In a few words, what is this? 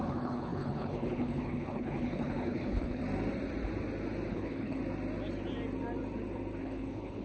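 backhoe loader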